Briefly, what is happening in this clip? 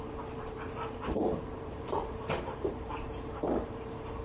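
A dog panting and tugging at a rag tied to a refrigerator door handle, with about six short sharp knocks and snaps as it pulls and bumps the door.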